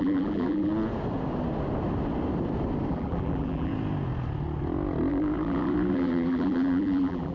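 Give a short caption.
Husqvarna motocross bike's engine revving up and down again and again as the throttle is worked around the track, with short drops where the throttle is chopped.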